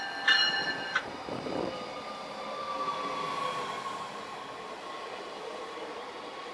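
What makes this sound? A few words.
light rail train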